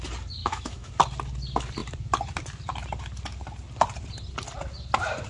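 Horse's hooves clip-clopping on wet stone paving as it is led at a walk: an irregular series of sharp knocks, over a low steady rumble.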